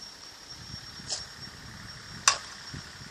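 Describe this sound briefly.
A slowpitch softball hit off a batting tee with a Resmondo slowpitch bat.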